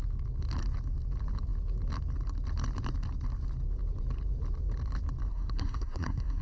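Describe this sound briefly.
Chevy Colorado ZR2 pickup driving on a dirt-and-gravel road, heard inside the cab: a steady, loud low rumble of tyres and running gear, with frequent small clicks and rattles throughout.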